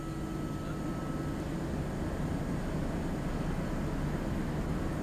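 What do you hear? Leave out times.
Steady low drone of a ship's deck machinery.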